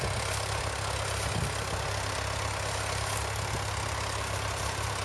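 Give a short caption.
1964 Fordson Super Major's 3.6-litre four-cylinder diesel running steadily under load while pulling a Ransomes plough.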